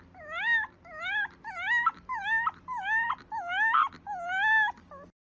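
A fluffy white puppy howling in a string of short calls, about two a second, each dipping and then rising in pitch. The calls stop shortly before the end.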